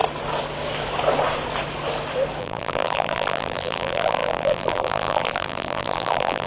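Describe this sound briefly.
Dry branches and twigs crackling and rustling in irregular short bursts as African elephants browse a fallen dead tree, over a steady low electrical hum.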